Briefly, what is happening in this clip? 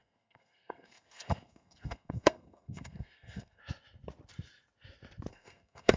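Tennis rally on a hard court.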